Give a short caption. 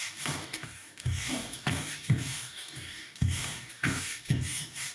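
Wooden rolling pin rolling out a sheet of flour dough on a floured surface: repeated rubbing strokes with irregular light knocks as the pin is worked and the dough is flipped and patted by hand.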